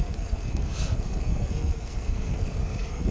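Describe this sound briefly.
Wind buffeting a GoPro's microphone on a moving road bike.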